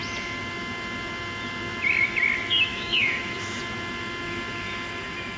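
Small birds chirping in short, arched calls, a louder run of them about one and a half to three seconds in, over a steady electric hum.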